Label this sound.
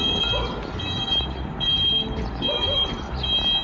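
reversing beeper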